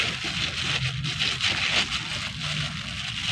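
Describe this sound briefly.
Soft crinkling and squishing as a plastic-gloved hand and a spoon scoop and shape mashed potato dough.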